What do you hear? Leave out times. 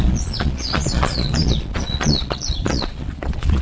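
A hiker's running footsteps down a trail: quick, irregular footfalls over a heavy low rumble.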